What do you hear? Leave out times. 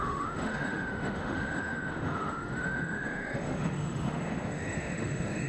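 Electric motor and propeller of a Bixler foam model plane whining as heard from its onboard camera, with wind rushing over the airframe.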